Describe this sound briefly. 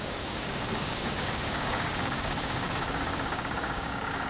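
Loud, steady rushing hiss of noise that starts suddenly.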